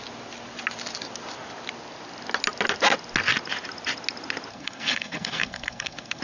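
A flurry of irregular clicks, taps and rustling, starting about two and a half seconds in and loudest at first, with a faint steady high whine joining about a second later.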